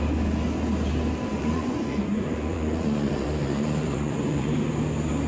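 An Indian Railways electric locomotive and its passenger coaches rolling slowly in along the platform, with a steady low rumble. A steady low hum joins about halfway through.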